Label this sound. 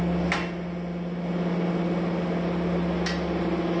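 hydraulic press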